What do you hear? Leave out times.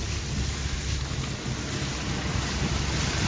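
A vehicle on the move.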